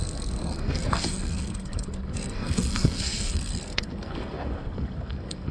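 Daiwa Fuego 3000 LT spinning reel being cranked, a steady whirr as braided line winds onto the spool. The whirr stops about three and a half seconds in with a single sharp click.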